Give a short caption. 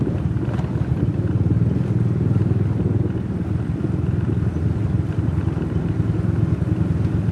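Motorcycle engine running steadily while riding along a street.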